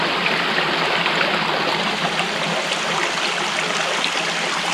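Shallow mountain stream running over stones, a steady trickling rush, with a few faint ticks of raindrops landing on the water.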